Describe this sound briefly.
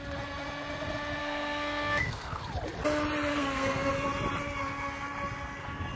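Feilun FT012 RC racing boat's brushless motor whining at speed.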